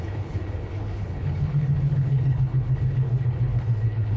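Simulated Boeing 737 engine and runway rumble from a flight simulator's sound system, heard inside the simulator cab: a steady low rumble, with a low hum that comes in about one and a half seconds in and sinks slowly in pitch.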